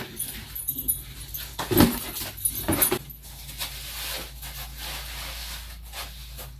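A dog whining twice, about one and a half and two and a half seconds in, over the rustle and scrape of a foam-lined box and cardboard packaging being handled; a steady low hum runs underneath.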